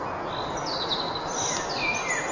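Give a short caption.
Nature ambience of birds chirping: scattered groups of short, falling chirps over a steady background hiss.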